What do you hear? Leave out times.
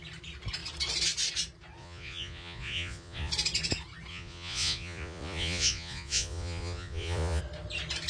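Budgerigars chirping and chattering in quick, repeated bursts of high notes, with a few dull low thumps among them.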